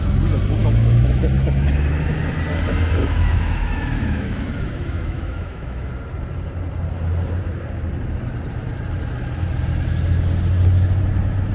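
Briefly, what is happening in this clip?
Road traffic passing close, classic cars and vans among it, with engines running steadily at low speed.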